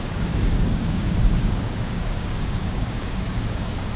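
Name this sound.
thunderstorm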